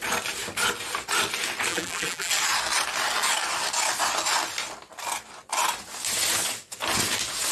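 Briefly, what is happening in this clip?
Scissors cutting through stiff kraft pattern paper.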